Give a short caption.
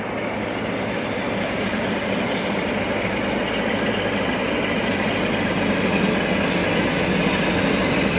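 Two Class 47 diesel locomotives, each with a Sulzer 12-cylinder twin-bank engine, working under power as they haul a train out along the platform. The sound grows steadily louder as the locomotives approach and pass close by.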